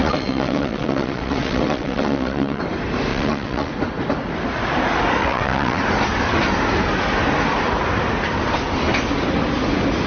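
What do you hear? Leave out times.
Electric passenger trains moving on station tracks.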